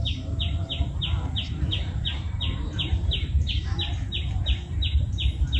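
A bird calling over and over in a fast, even series of short, downward-slurred whistled notes, about three a second.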